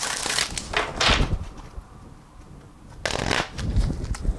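A deck of oracle cards being shuffled by hand, the cards rustling and slapping together for about a second and a half, then, after a pause, a few more short shuffles near the end.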